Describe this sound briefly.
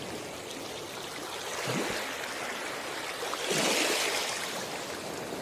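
Sea waves washing onto a shore.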